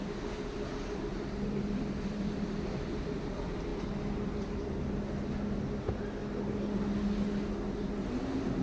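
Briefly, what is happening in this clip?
Canal cruise boat's engine running steadily with a low hum.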